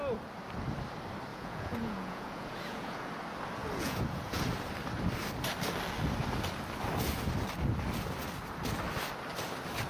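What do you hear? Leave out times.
Wind buffeting the microphone.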